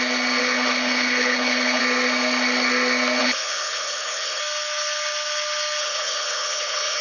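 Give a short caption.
Metal lathe turning a hardwood handle blank with a carbide cutting tool.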